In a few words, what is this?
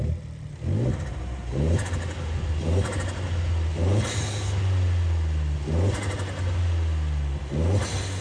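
car engine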